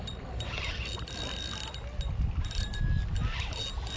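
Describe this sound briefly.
Spinning reel being cranked, its gears and drag ticking as a hooked fish pulls against the line.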